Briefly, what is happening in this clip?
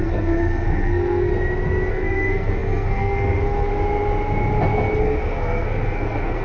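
Seibu 2000 series electric train accelerating, heard on board: the armature-chopper traction motors' whine climbs steadily in pitch as speed builds, over steady rail rumble.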